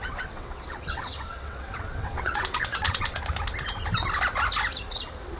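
Eastern rosella chattering: scattered short chirps, then a fast run of high, rapidly repeated notes that builds about halfway through and trails off near the end.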